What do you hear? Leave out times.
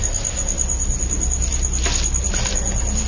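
Eating rice and chicken curry by hand: fingers mixing rice on a plate and chewing, heard as scattered soft clicks, over a steady high-pitched trill.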